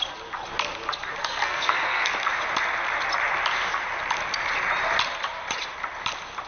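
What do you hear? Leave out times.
Table tennis rally.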